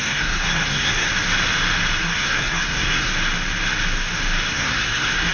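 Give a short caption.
Steady wind and road noise of a car travelling at highway speed.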